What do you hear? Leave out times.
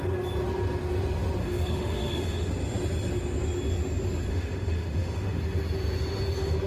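Norfolk Southern freight cars rolling past close by: a loud, steady rumble of steel wheels on rail.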